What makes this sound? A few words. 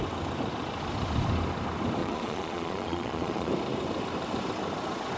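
aircraft engine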